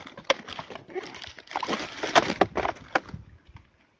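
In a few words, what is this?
plastic bottle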